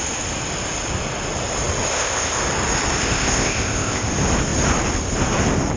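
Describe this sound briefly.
Wind rushing over an action camera's microphone during a fast snowboard run.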